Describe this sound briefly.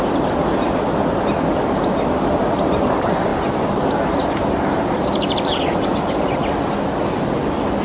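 Outdoor ambience on an open airfield edge: a steady low rumble of wind and distant aircraft.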